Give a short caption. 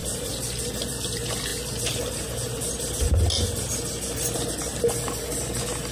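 Kitchen tap running steadily as raw beef is rinsed at the sink.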